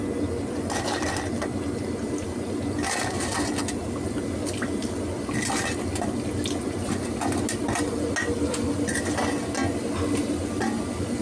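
Potato fries deep-frying in hot oil in an iron kadhai, sizzling steadily with sharp pops and crackles every second or so as more fries are dropped in. This is the second frying of cooled, half-fried fries on a high flame.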